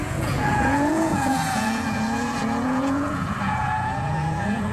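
Drift car sliding sideways with tyres squealing as it throws smoke. The engine revs rise and fall as the driver works the throttle through the slide.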